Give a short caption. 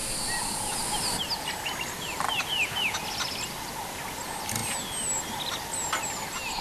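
African bush ambience: assorted birds chirping and calling over a steady high insect buzz.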